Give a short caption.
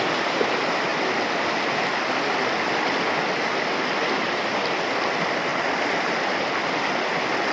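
Shallow mountain river flowing over stones and small riffles: a steady wash of running water.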